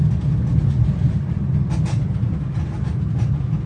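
A car driving, heard from inside the cabin: a steady low rumble of engine and road noise.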